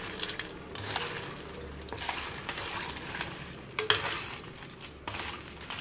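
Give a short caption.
Steel spoon stirring a thick milk, jaggery and spice mixture in an aluminium pot, scraping continuously against the pot, with a few sharper clinks of spoon on metal. This is the milk being mixed so the jaggery dissolves, before the colostrum pudding (junnu) is steamed.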